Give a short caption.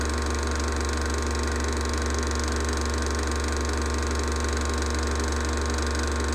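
16mm film projector running: a steady mechanical whirr over a strong low hum, unchanged throughout.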